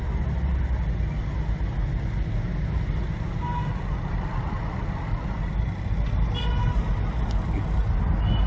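Steady low rumble of diesel bus engines idling and running in a packed bus yard, with a few faint short horn toots.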